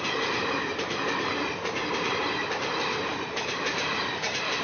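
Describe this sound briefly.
Locomotive horn of the Garib Rath Express sounding as it reaches the level crossing.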